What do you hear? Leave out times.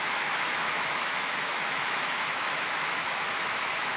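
Heavy rain falling steadily: a loud, even hiss of a downpour that doesn't let up.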